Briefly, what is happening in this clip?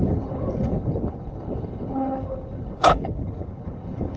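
Bicycle rolling down a dirt forest trail: steady tyre and trail noise.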